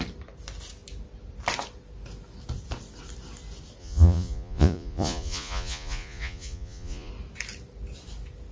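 Thin clear plastic sheet crinkling and rustling as it is handled and pressed onto paper during ink smooshing, with scattered light taps and one louder soft thump about four seconds in.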